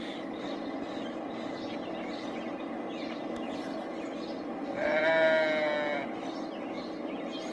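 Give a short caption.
Outdoor ambience of small birds chirping over a steady low hum.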